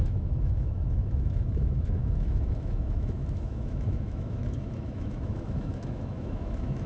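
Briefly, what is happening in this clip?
Car driving slowly over a rough, potholed dirt road, heard from inside the cabin: a steady low rumble of engine and tyres.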